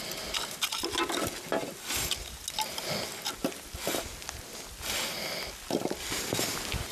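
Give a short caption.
Camp gear being handled.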